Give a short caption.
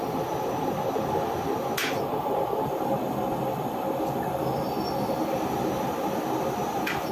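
Electric cold-forging roller machine running steadily, its cam-shaped rollers pressing and flattening the red-hot end of a steel bar.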